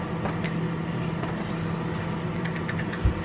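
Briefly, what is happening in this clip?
Steady hum of a running household appliance, holding one low tone.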